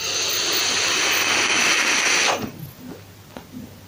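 A long, slow draw on an e-cigarette: a steady airy hiss through the device that grows slightly louder for about two and a half seconds, then stops abruptly.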